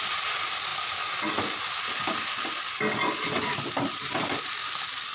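Egg chow mein noodles sizzling in a hot metal kadai as they are stir-fried and tossed with a spatula. Several short strokes of the spatula scraping through the noodles and against the pan stand out over the steady sizzle.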